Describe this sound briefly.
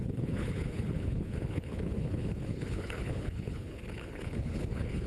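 Wind buffeting a ski camera's microphone during a downhill run, a heavy low rumble mixed with the scrape of skis on packed snow.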